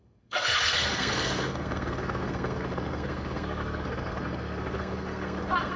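Yamaha Zuma two-stroke scooter engine starting on the electric starter about half a second in, then running steadily: its first start after sitting four years and a fuel-system rebuild.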